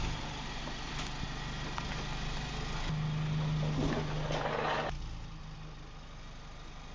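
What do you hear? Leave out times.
Mazda ND Miata's four-cylinder engine, breathing through newly fitted Hooker headers and an HKS exhaust, revved up and down several times with idling in between.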